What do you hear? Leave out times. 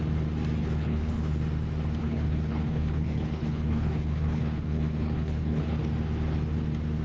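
A small single-engine piston airplane's engine and propeller droning steadily in flight, heard loud from inside the cabin. The pitch stays even throughout.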